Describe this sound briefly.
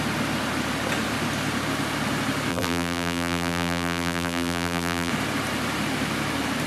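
Creek water rushing in a steady, even wash.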